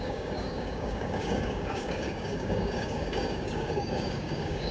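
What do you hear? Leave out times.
Heavy tracked excavator working, a steady engine drone under continuous metallic squealing and clanking.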